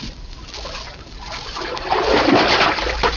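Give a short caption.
Canoe paddle strokes in water.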